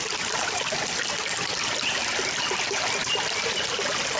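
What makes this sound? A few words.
stream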